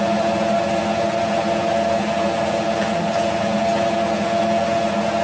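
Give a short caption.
Steady whirring hum with an even hiss over it, unchanging throughout: kitchen machine and stove noise while a pot boils on a gas hob.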